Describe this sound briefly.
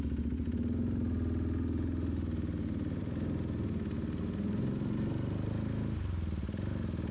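KTM RC 390's single-cylinder engine through an Akrapovic exhaust, running hard under throttle at a fairly steady pitch.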